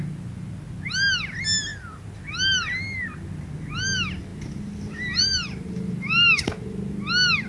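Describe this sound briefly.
Newborn kittens mewing.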